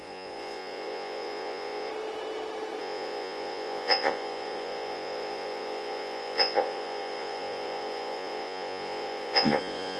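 Creality CR-10 S5 3D printer's cooling fans spinning up after power-on and then running with a steady hum. Three short clicks come a few seconds apart as the control knob is pressed.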